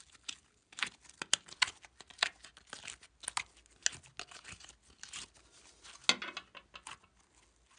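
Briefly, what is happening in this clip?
Slime being handled: sticky crackling and popping as it is pulled from a plastic container and squeezed by hand.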